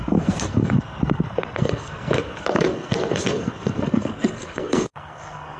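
Hard, dry, oven-baked dog-treat cubes clattering and rattling against each other and the plastic of a storage box as it is handled, a dense run of sharp clicks. It stops suddenly about five seconds in, leaving a faint steady hum.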